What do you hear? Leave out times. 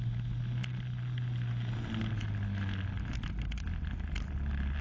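Ariel Atom 300's supercharged 2-litre four-cylinder engine running hard on a track lap, heard from a camera mounted on the car.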